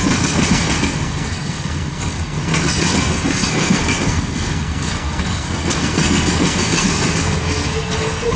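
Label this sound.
freight train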